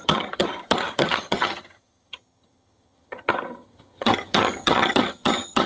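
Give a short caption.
Hammer blows on a wooden block held against a copper rivet, peening the rivet head over into an iron hook plate.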